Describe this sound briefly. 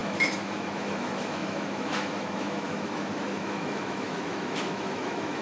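Steady machine hum with a few sharp clinks of dishes and glassware.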